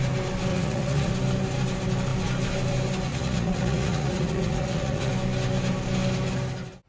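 John Deere self-propelled forage harvester running under load as it cuts and chops standing maize: a loud, steady engine drone under a dense rushing of the cutting and chopping. It cuts off suddenly near the end, and a quieter engine sound follows.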